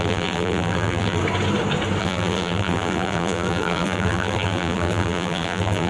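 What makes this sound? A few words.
foil wrapper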